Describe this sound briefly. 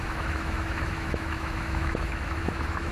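Steady low rumble of vehicle and road noise, with a faint steady hum underneath and a few light clicks.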